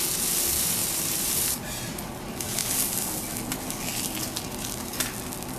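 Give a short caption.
Wagyu steak sizzling on a teppanyaki steel griddle, with metal spatulas clicking against the plate.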